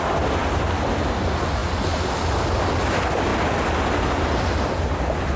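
Wind buffeting the microphone and water rushing past on a moving passenger ferry, over a steady low rumble; the noise swells slightly midway.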